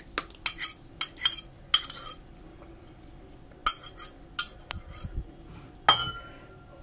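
A metal spoon clinking and scraping against a mixing bowl as the egg and sour cream filling is scraped out of it: a string of sharp, irregular clinks, some ringing briefly, with a ringing clink about six seconds in.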